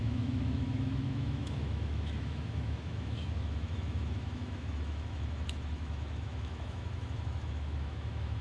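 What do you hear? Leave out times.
A pair of EMD GP39-2 diesel locomotives with turbocharged V12 engines approaching, a deep steady engine rumble that swells a little at times.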